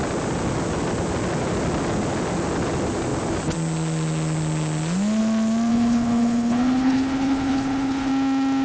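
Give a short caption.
Onboard audio from an RC T-28 Trojan model airplane in flight. Loud wind rush over the microphone alternates with the steady hum of the plane's motor.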